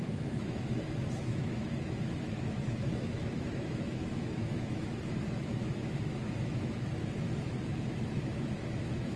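Steady cabin noise inside a Boeing 787 airliner in flight: an even rumble of engine and airflow, strongest in the low range, with no change in pitch or level.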